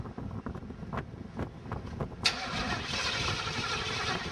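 Chevrolet Monte Carlo SS engine with a Holley 600 carburetor, running with a low uneven rumble and irregular knocks. About two and a half seconds in, a loud hissing rush starts suddenly and stops near the end.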